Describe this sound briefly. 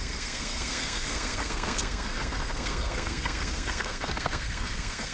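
Mountain bike descending a dirt trail: tyres rolling over dirt and rock, with the chain and frame rattling in quick short clicks, and wind buffeting the microphone.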